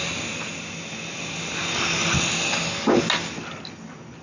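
Toy helicopter's small electric rotor motor whirring, a steady whine that slowly weakens, then two sharp knocks about three seconds in, after which the whirring stops.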